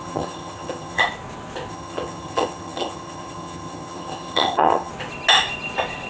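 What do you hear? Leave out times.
Metal spoon clinking and scraping against a glass mixing bowl while stirring herbs into softened butter: irregular taps.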